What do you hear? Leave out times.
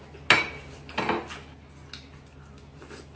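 Eating utensils clicking and scraping against a small plate, with a few louder clatters of dishes.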